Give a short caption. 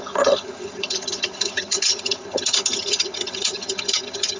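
Scattered metallic clicks, taps and clatter as a vintage Pioneer TX-8500 II tuner is handled and its sheet-metal top cover is fitted back on, with a faint steady hum throughout.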